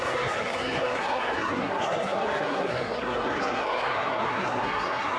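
Live basketball game sound: a ball bouncing on a hardwood gym floor under the steady, indistinct chatter of many voices from the crowd and players.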